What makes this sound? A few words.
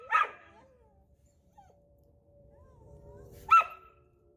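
dog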